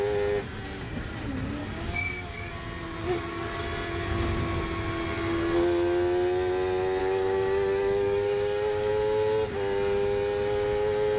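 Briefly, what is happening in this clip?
Honda CBR1000RR inline-four bike engine in a Spire GT3 racer at full throttle, its note rising and stepping with quick gear changes.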